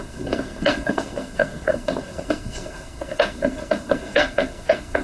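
Irregular small clicks and ticks from a hand driver and screws as an engine mount is fitted and snugged onto a model airplane's firewall, the screws being left loose rather than tightened down.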